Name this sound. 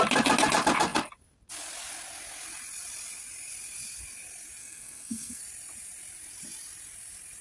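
spray bottle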